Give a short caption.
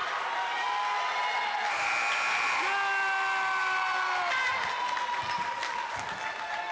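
Basketball bouncing on a hardwood gym floor during play, with players' and spectators' voices calling out across the gym.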